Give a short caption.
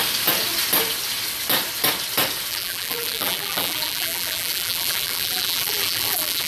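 Reshmi kebabs on a bed of onion and tomato sizzling in oil in a frying pan over a gas flame.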